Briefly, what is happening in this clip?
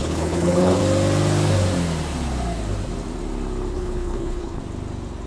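Subaru Impreza WRX STI's turbocharged flat-four (boxer) engine heard from its exhaust: idling.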